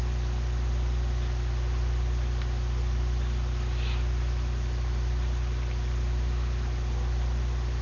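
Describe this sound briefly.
A steady low hum with a few faint clicks scattered through it.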